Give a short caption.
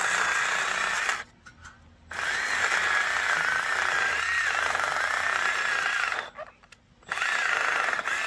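Milwaukee 12-volt cordless chainsaw with a freshly hand-sharpened chain, cutting through a log with a steady high whine.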